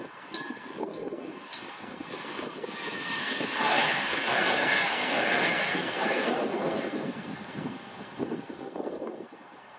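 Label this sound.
train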